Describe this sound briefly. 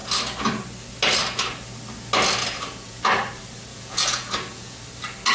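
Ratchet wrench tightening the bearing housing's inner bolts on a front-load washer's outer tub: uneven short strokes of metallic ratcheting clicks.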